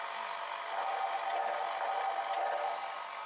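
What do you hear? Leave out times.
Sound decoder of an HOn3 model K-28 steam locomotive standing with a steady steam hiss.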